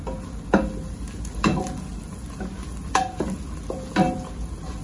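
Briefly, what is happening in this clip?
A wooden spoon stirs onions and ginger sautéing in a stainless steel stockpot, over the sizzle of frying.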